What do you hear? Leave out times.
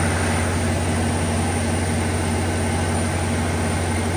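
Daewoo P222LE V12 diesel engine of a Generac SD0600 600 kW generator set running at a steady, unchanging speed with a deep, even drone.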